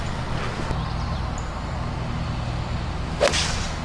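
A six iron striking a golf ball off the tee about three and a half seconds in: one sharp click, the loudest sound, over a faint steady low hum.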